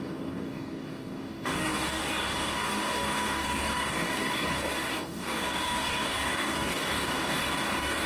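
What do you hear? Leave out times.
Tow truck engine running with its winch operating, a steady mechanical drone with a low hum.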